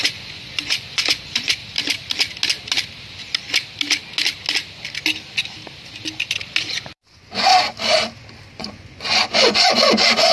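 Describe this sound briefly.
A utility knife shaving the cut end of a bamboo tube in short, quick strokes.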